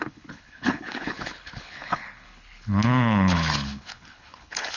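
Cardboard gift box being handled and its lid lifted off, with scattered taps and short rustles, then, about two and a half seconds in, a loud pitched groan lasting about a second that rises and then falls in pitch.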